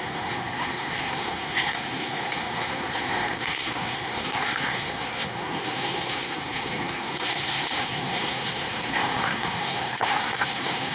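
Dry leaf litter rustling with scattered light clicks and crackles as macaques move over the forest floor, and one sharp snap near the end.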